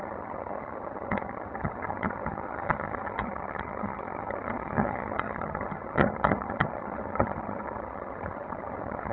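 Muffled driving noise inside an off-road vehicle's cabin on a rutted, muddy forest track: a steady low rumble with scattered sharp knocks and rattles, a cluster of the loudest about five and a half to six and a half seconds in.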